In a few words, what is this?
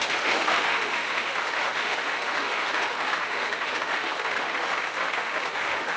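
applause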